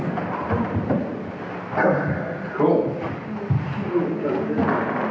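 Indistinct talk among people in the room, with a few louder moments of voice or movement.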